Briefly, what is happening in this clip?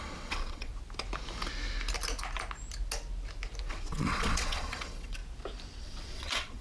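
Sharp clicks and light clatter of small plastic and metal parts as a Homelite chainsaw's chain brake assembly is worked apart by hand. Stretches of rubbing and scraping come between the clicks.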